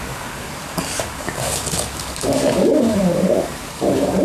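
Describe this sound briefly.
Rock pigeon cooing.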